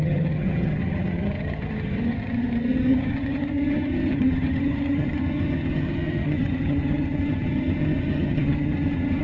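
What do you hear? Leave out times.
Triumph Street Triple's 675 cc three-cylinder engine at racing speed, heard from a camera mounted on the bike.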